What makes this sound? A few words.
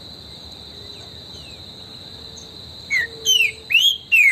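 saltator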